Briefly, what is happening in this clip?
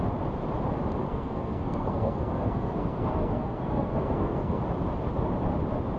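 Wind buffeting the microphone of a camera carried on a moving bicycle.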